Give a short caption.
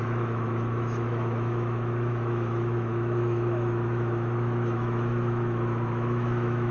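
A small canal workboat's engine running steadily with a low, even hum.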